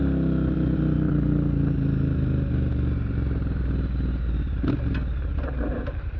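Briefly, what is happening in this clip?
Triumph Street Scrambler's 900 cc parallel-twin running through an aftermarket exhaust, revving up and down as the bike accelerates and shifts gears, with the pitch climbing and dropping several times.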